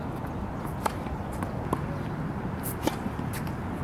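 Outdoor hard tennis court ambience: a steady rumble with three or four short, sharp pops of tennis balls spread through it.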